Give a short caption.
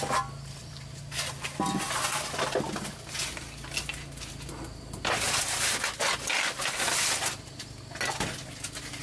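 Irregular clatter of pots, dishes and utensils: scattered sharp clinks and knocks.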